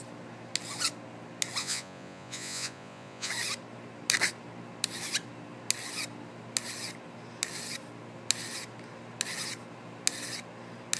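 Hand file drawn across the edge of a metal hinge in steady, even strokes, about one rasping stroke a second, cleaning up and shaping the edge.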